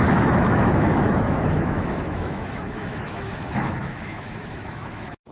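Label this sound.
ship launch splash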